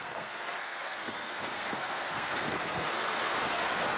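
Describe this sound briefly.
A car driving past close by.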